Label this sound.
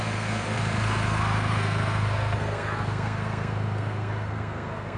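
vehicle engine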